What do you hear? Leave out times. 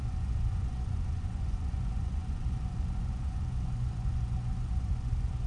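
Steady low rumble with a thin, unchanging whine and faint hiss: the background noise picked up by a night-vision trail camera's built-in microphone, with no sound from the fox itself.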